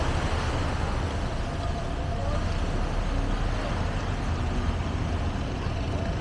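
Steady low rumble of running engines under an even outdoor hiss.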